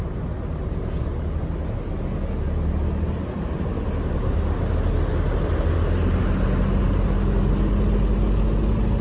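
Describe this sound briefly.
Intercity bus engine running close by.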